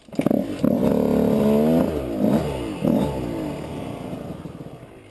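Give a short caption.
Off-road motorcycle engine revved in several throttle blips, its pitch rising and falling.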